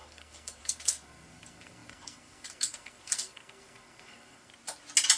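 Small scissors snipping into a crinkly plastic blind bag: a few separate sharp snips and crinkles, then a louder cluster of crackling clicks about four and a half seconds in.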